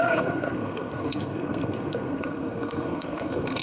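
A metal spoon scraping and tapping against a container of desi ghee and a frying pan: a brief ringing scrape just after the start, then scattered light clicks.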